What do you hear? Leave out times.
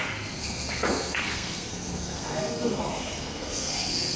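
Carom billiard shot.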